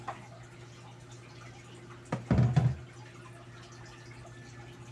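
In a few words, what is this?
pot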